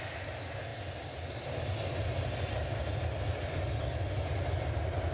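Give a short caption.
Boeing 737-200's Pratt & Whitney JT8D low-bypass turbofans at take-off thrust during the take-off roll on a wet runway.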